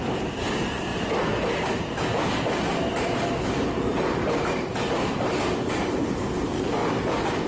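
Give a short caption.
Meitetsu 3300 series electric train pulling away and running past: the traction motors whine, with changing pitch as it speeds up, and the wheels click over the rail joints.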